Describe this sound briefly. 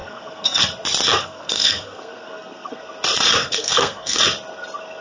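Stick (arc) welding on a thin perforated steel drum from a washing machine's spin basket: many short crackles as the arc catches and breaks.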